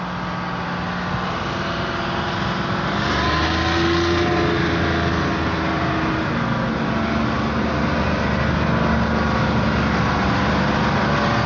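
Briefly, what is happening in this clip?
Diesel engine of a Euclid R-35 off-highway water truck revving as the truck pulls away.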